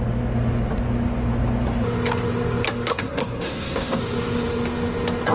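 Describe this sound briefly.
Clicks and knocks of a lens and metal fixtures being handled.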